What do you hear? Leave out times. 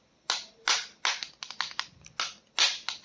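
A plastic action figure handled in the hands.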